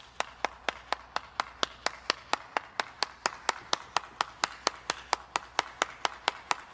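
One person clapping hands at an even pace, about four claps a second.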